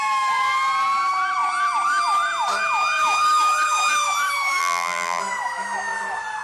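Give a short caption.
Several fire truck sirens sounding at once as the trucks pass. Overlapping wails rise and fall, with one long tone slowly sliding down in pitch.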